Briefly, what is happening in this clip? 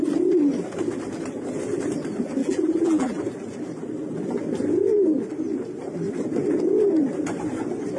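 Racing pigeons cooing: a cock bird's repeated low, rolling coos as it puffs up and turns to court a hen.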